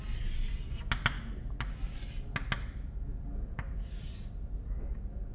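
Chalk on a chalkboard as a diagram is drawn: short scratchy strokes, with sharp taps where the chalk strikes the board.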